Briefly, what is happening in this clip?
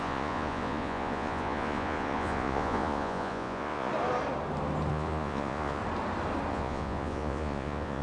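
Road traffic.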